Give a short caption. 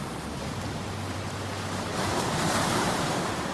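Sea waves breaking and washing over shoreline rocks.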